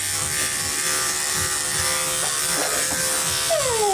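Corded electric dog-grooming clippers with a #10 blade running with a steady buzz as they shave through a poodle's matted coat. Near the end a short cry falls in pitch and is the loudest sound.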